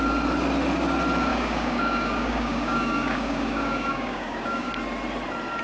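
Vehicle reversing alarm sounding seven steady single-tone beeps, about one a second, over a low engine rumble, while a loader handles round hay bales. The beeps stop near the end.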